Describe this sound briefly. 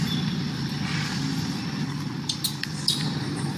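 Outdoor ambience: a steady low hum.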